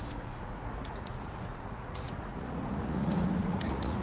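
Aerosol spray-paint can hissing in several short bursts, a quick cluster of them near the end.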